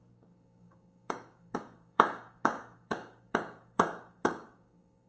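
A man clapping his hands eight times, about two claps a second, starting a little under one and a half seconds in.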